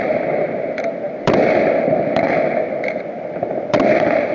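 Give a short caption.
Fireworks display.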